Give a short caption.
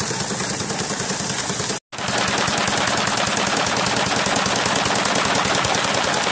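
Homemade wooden threshing machine running, its electric-motor-driven cylinder spinning rubber-mat flails with a loud, rapid, steady rattle as grain heads are threshed.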